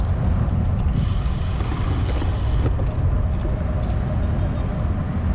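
Wind buffeting the microphone of a camera on a moving road bike, a steady rough rumble, mixed with road traffic; a higher hiss joins in about a second in and lasts about two seconds.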